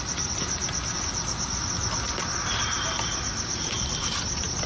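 Crickets chirping in a fast, even pulse over a steady hiss from the lit gas ring and the pan, with a few faint clicks.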